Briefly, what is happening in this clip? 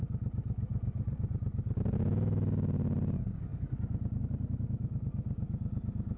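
Triumph 1200 parallel-twin motorcycle engine running at low revs, with three spells of throttle where it revs up and back down.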